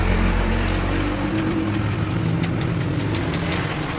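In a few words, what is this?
motor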